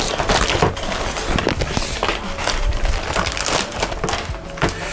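Clear plastic packaging bag crinkling and rustling in irregular crackles as it is opened and pulled off the gas mask inside, thinning out near the end.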